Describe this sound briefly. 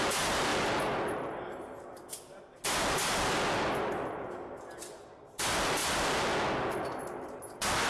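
AR-style rifle shots at an indoor range, over a dozen in all.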